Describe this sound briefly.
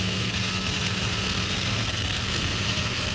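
Toyota MR-S's 1ZZ-FE 1.8-litre four-cylinder on its stock intake and exhaust, running under load at track speed, with a steady rush of wind and road noise from the open cockpit.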